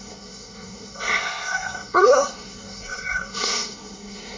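Kitten meowing three times: a longer high call about a second in, then two shorter ones, each rising and falling in pitch. A brief breathy rush of noise follows near the end, over a faint steady hum.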